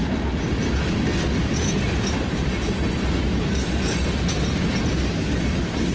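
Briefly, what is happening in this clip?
Freight cars of a passing train rolling by: a steady rumble of steel wheels on the rails with clickety-clack over the joints.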